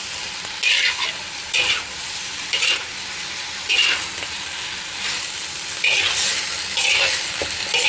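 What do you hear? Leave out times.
Bitter melon and beef stir-frying in a wok: a steady sizzle.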